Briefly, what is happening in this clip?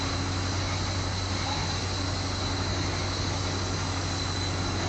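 A truck-mounted Speedcraft spray-injection pothole patcher running steadily as its nozzle blasts chippings into the pothole. Engine and blower give a constant low hum with a thin high whine over a steady hiss of air.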